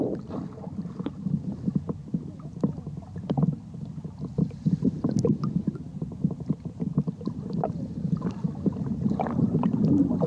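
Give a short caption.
Water heard from inside a waterproof phone case held just under the surface.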